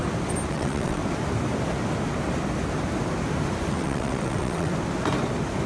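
Water rushing steadily through a needle dam as a needle is pulled out of the weir and the flow pours through the opened gap. A single sharp knock sounds about four and a half seconds in.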